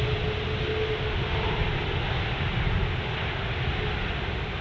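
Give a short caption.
Airbus A380-841's Rolls-Royce Trent 900 engines at taxi power as the jet taxis, a steady whine over a low rumble.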